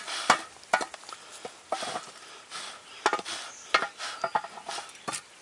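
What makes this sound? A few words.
pot lid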